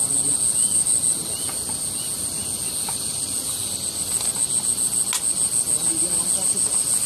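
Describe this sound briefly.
Insects chirring in a continuous high-pitched chorus that swells and eases in waves.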